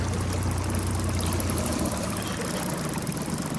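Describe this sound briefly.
Outboard motor idling on an inflatable boat.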